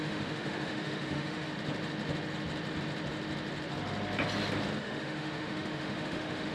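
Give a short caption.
Hydraulic band sawmill running with its blade sawing through a log.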